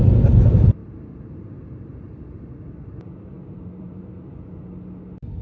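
Jet airliner cabin noise: a loud, deep engine roar that cuts off suddenly about half a second in, giving way to a much quieter steady cabin hum.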